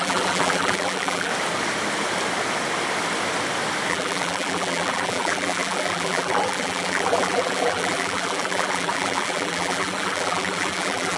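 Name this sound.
stream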